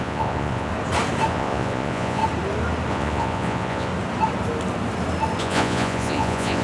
Willoughby St, Brooklyn, NY, USA - Street ambiance near a pizza joint
Street ambiance next to a pizza joint, Brooklyn Downtown.
United States